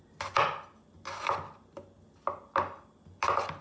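Chef's knife cutting yellow potatoes into chunks on a wooden cutting board. About half a dozen sharp knocks of the blade meeting the board come at uneven intervals.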